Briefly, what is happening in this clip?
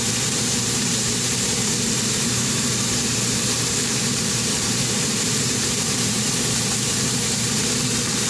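Beef slices, pine mushroom slices and garlic cloves sizzling in a frying pan, a steady hiss, over a steady low hum.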